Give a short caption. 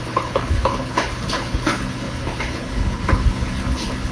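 Light, irregular clicks and crackles from a toasted sandwich being handled on a ceramic plate as its top slice is lifted.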